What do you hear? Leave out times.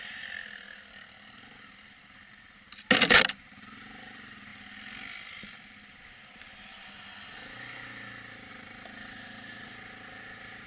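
Quad bike (ATV) engines running steadily at low speed over rough ground.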